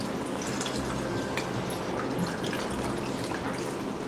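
Tamarind water poured in a thin steady stream into a steel pot of okra tamarind curry (vendakkai puli kuzhambu) that is bubbling on the stove.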